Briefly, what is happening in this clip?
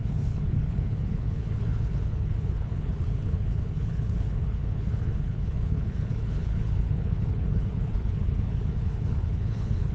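Steady low rumble of a motorhome's engine idling, heard inside the cab while stopped in traffic.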